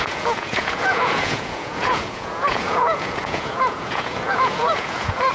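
Waterfowl on the lake honking, many short rising-and-falling calls, several a second, from more than one bird.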